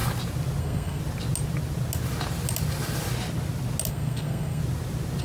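A handful of faint, scattered clicks from a computer mouse as the Wi-Fi is switched off in the router's settings page, over a faint steady low hum.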